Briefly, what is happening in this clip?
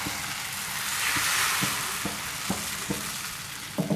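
Thin rice-flour neer dosa batter sizzling as it is poured onto a hot nonstick tawa.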